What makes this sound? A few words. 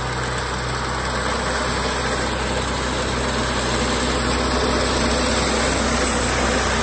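combine harvester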